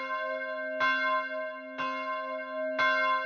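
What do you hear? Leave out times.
Rudolf Perner (Passau, 2009) church bell, 75.5 cm and 245 kg, tuned to c'', swinging and ringing alone.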